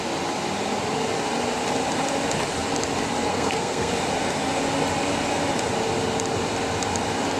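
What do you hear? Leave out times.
Engine and road noise inside a moving vehicle, a steady rush.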